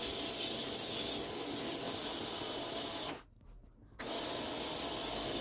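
Kärcher K3 Follow Me electric pressure washer running, its high-pressure jet on the hard setting spraying a motorcycle's front wheel. The steady motor-and-spray noise with a faint high whine cuts out for under a second about halfway through, then starts again and fades just before the end.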